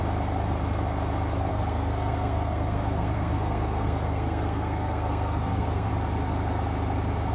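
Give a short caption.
Bosch Home Professional WAY32742 front-loading washing machine turning its drum, with a steady low motor hum and the rush of water in the drum at an even level.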